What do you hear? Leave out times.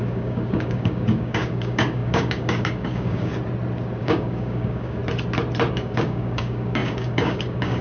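Two metal spatulas chopping and scraping an ice cream base with chocolate pieces on the stainless-steel cold plate of a rolled ice cream machine. The sound is quick, irregular clacks and taps of metal on metal, over a steady low hum. This is the chopping and mixing stage before the base is spread thin and rolled.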